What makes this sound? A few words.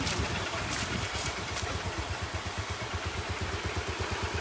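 motorcycle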